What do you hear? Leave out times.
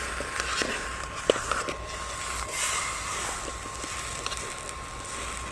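Bacon sizzling and crackling in a titanium fry pan over a Biolite CampStove 2, with the stove's fan giving a steady thin whine.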